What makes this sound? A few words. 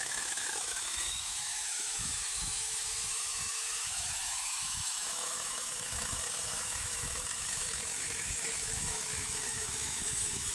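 chainsaw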